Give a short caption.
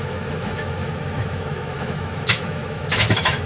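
Kitchen work over a steady background hum.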